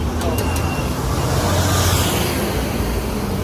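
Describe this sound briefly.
Roadside street ambience: traffic running close by, mixed with the bubbling of chicken cutlets frying in a large open deep fryer and background voices.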